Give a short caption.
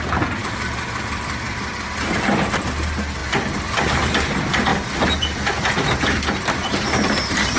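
Automated side-loader garbage truck collecting a curbside cart: repeated clanks and bangs of the hydraulic arm and cart.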